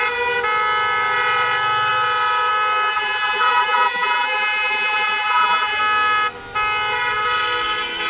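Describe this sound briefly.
Many taxi horns honking together, long held notes at several pitches overlapping without a break.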